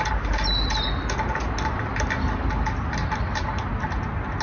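Quick, irregular light clicking of a ratchet-type wheel tool, several clicks a second, as a wheel nut is spun loose by hand.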